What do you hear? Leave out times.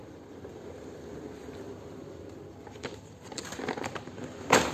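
Hands handling printer paper and the black plastic casing of an Epson L3210 printer: scattered light clicks, rustles and taps.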